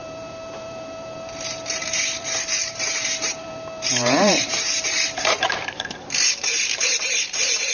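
Small electric motor with a pinion gear whirring in short bursts from about one and a half seconds in, then more continuously near the end, spun up through the radio link to show that the modified transmitter still works.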